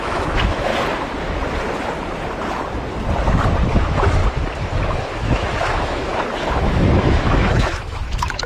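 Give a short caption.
Surf washing and wind buffeting the microphone, with water sloshing and splashing around the legs of someone wading out into the waves; the wind rumble comes in gusts.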